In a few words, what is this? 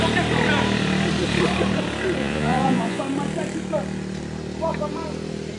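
motorcycle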